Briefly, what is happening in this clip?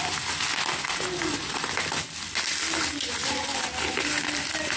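Black plastic parcel wrapping being crinkled and pulled open by hand, with irregular sharp crackles.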